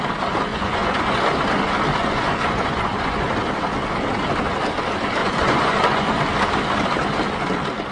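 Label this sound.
rain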